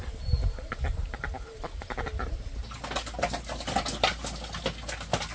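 Farm animals calling and moving about, with many short ticks and clicks that grow busier about halfway through.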